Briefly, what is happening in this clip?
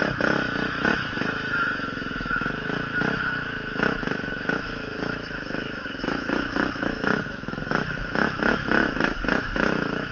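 Dirt bike engine running as it is ridden over a rutted, muddy trail.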